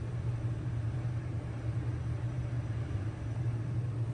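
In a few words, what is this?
elevator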